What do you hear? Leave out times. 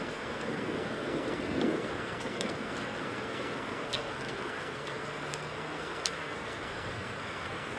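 Steady rain falling.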